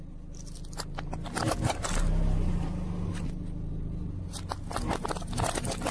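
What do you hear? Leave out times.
A car tyre rolling slowly over a series of objects, crunching and cracking them in separate runs of sharp crackles, over the steady low hum of the car.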